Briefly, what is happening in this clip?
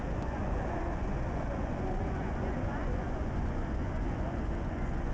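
Steady rush of a large waterfall, Niagara's American Falls, filling the sound, with people's voices talking faintly through it.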